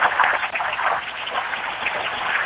Calling the Glacier: Vernagtferner - call by uno to the glacier
calt to the glacier with my laptop. not sure if this is really live?